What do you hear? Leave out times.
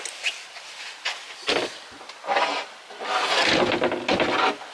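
Solid oak worktop knocking and bumping against the kitchen cabinets as it is lowered into place.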